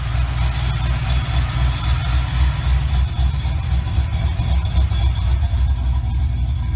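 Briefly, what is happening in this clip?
A 1988 Mustang GT's 5.0 L small-block Ford V8 with a Trick Flow cam, idling steadily. The idle is set high while the new Holley Terminator X fuel injection is being tuned.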